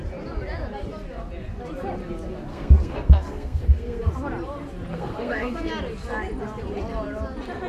silent landscape garden, Ryoanji, Kyoto - several hundred years, fifteen stones, counted again and again